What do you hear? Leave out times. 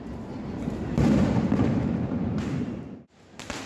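Fireworks going off.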